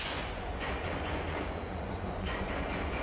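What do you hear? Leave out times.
Freight train led by a BNSF GP39E diesel locomotive passing close by.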